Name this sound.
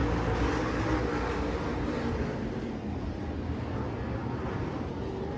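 race cars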